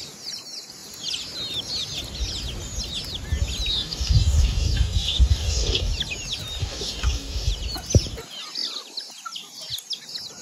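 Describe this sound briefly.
Flock of native chickens feeding: many chicks peep continuously in short high notes, with hen clucks among them, over a low rumble.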